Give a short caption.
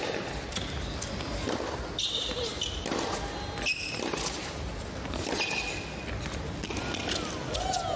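Tennis rally on a hard court: sharp racket-on-ball strikes at irregular intervals, mixed with short high-pitched shoe squeaks as the players change direction.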